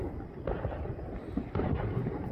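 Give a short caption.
Fireworks going off.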